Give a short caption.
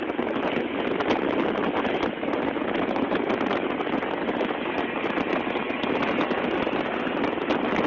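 Moped engine pulling away and accelerating.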